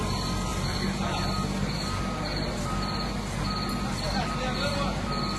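Heavy forklift's backup alarm beeping at a steady pace, a little under one beep a second, over the machine's engine running. The beeping starts about half a second in.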